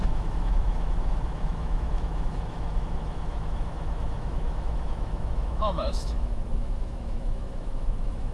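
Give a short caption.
Detroit DD15 inline-six diesel of a 2016 Freightliner Cascadia, heard from inside the cab, running steadily at low city speed with light cab rattles and creaks.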